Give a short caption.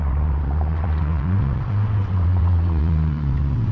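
Volkswagen Golf 6 GTI's turbocharged four-cylinder with a custom titanium exhaust.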